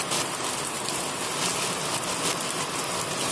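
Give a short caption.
Heavy monsoon rain hissing steadily on a street.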